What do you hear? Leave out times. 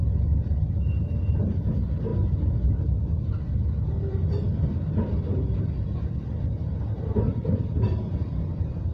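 Freight train's tank cars and covered hoppers rolling past: a steady low rumble of steel wheels on rail, with irregular clicks and knocks as the wheels cross rail joints.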